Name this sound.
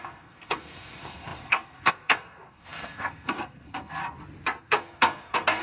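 hand tool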